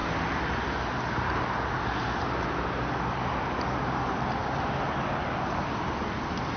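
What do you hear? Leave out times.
Steady road traffic noise: cars running and passing on a multi-lane road, an even rush of tyres and engines.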